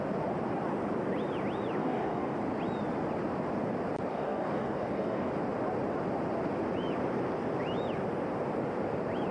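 Mountain stream cascading over boulders: a loud, steady rush of white water. A few short, high chirps sound over it now and then.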